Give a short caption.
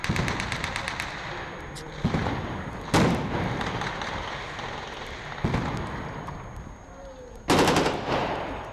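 Battle-reenactment gunfire with blank rounds: single rifle shots and rapid bursts of machine-gun fire.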